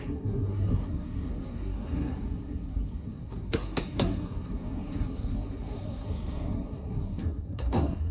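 Mitsubishi lift's sliding car doors working over a steady hum. A quick cluster of about four sharp clicks comes from the door mechanism around three and a half seconds in, then a single loud knock near the end as the doors meet.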